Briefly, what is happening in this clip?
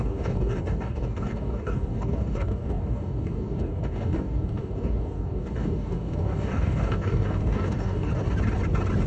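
Semi truck driving on the highway.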